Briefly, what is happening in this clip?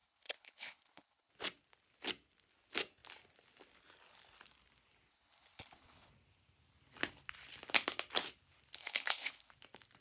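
Thick, puffy slime squeezed, pressed and stretched by hand, giving irregular sticky clicks, pops and crackles.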